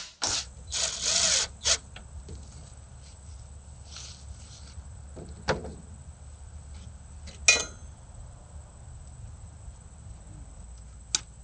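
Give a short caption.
Sanding wood.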